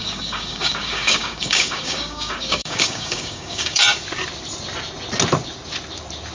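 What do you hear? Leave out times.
Outdoor cooking sounds: a metal spoon and ladle clinking against a steel pot and a stainless steel mixing bowl, with scattered sharp clicks and occasional bird or chicken calls.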